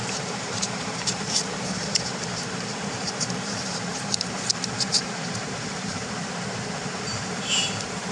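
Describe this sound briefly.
Paper being folded and creased by hand: scattered short, crisp crinkles and ticks.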